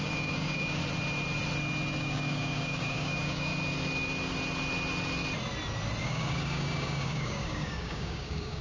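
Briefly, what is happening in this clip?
Heavy road vehicle running.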